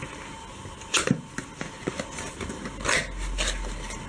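Small cardboard product box being opened by hand: light scraping and rustling of the card, with two sharp snaps, about a second in and about three seconds in, as the lid and tuck flap come free.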